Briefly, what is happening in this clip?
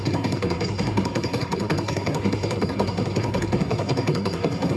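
Hercus 9A lathe on automatic feed, facing a mild-steel anvil held in a four-jaw chuck: a steady, rapid, even clatter of the tool bit cutting, over the low hum of the running machine. The rhythm is typical of an interrupted cut on an off-centre, rectangular workpiece.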